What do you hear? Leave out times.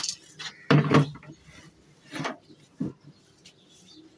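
Dry seeds and pods rattling and clinking as they are tipped from a stainless steel bowl into a glass grinder jar.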